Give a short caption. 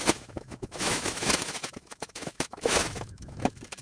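Plastic masking sheeting crinkling and rustling as it is pulled off an ATV by hand, in irregular bursts.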